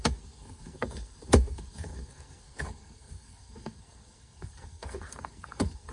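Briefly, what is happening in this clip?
Scattered clicks, taps and rattles of plastic and metal parts being handled behind the glove box of a 2006 Subaru Outback, as a bracket is loosened and the cabin air filter housing is wiggled free.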